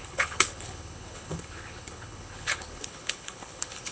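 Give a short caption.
Scattered sharp snaps and clicks as leafy greens are picked off their stems by hand.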